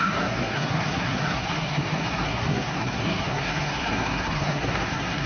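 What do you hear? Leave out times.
Diesel engines of a JCB wheel loader and a Mahindra tractor running close by, a steady heavy hum while the loader tips sand into the tractor's trolley.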